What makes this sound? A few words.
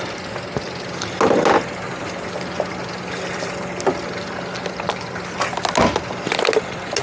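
boat hull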